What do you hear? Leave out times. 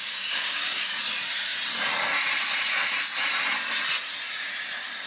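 Compressed air hissing from a handheld blow gun blasted over a tractor's engine air filter to blow the dust out. The hiss swells and dips as the nozzle moves.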